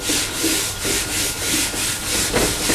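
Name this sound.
chalkboard eraser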